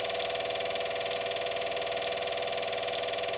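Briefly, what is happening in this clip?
A steady machine hum with faint ticks at an even pace, unchanging in level.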